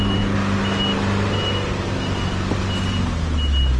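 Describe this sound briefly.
A vehicle's reversing alarm sounding evenly spaced high beeps over a low engine sound that keeps rising and falling in pitch.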